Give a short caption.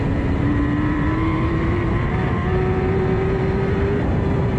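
Kawasaki ZX-10R's inline-four engine at racing revs, its pitch climbing in long pulls down the straights and falling away into the corners several times. Heavy wind rush runs underneath.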